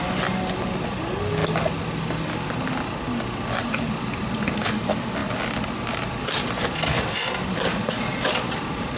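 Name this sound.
pliers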